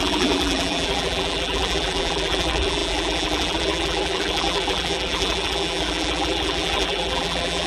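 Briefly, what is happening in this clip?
Two-stroke chainsaw bucking logs into firewood lengths.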